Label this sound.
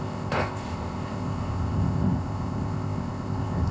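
spoon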